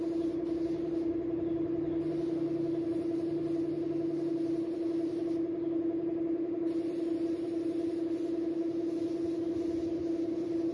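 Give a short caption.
Air compressor running with a steady hum while a gravity-feed spray gun hisses in long bursts as the trigger is pulled, laying the colour coat on motorcycle parts.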